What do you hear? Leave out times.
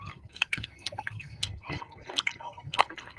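Close-up eating sounds of two people chewing paratha and chicken curry.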